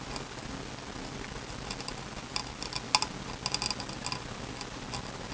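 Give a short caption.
Light, irregular clicking and scratching as a tiny strip of sandpaper works the edges of a thin polystyrene piece clamped in a vise.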